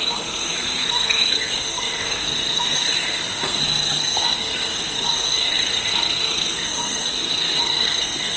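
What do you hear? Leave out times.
Jungle ambience: a steady, high-pitched chorus of insects, one band pulsing.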